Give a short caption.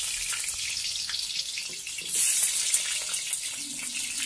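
Raw potato chunks frying in hot oil in an iron kadai: a steady sizzle that starts abruptly as the first pieces go in and swells again a few times as more are added.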